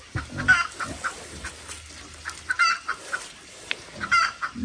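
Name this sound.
chicken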